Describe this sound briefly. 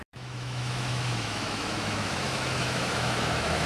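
High, thin calls of a Eurasian siskin.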